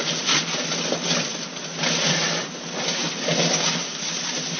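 Crumpled kraft packing paper rustling and crinkling as a coilover is pulled out of its cardboard box, in irregular bursts.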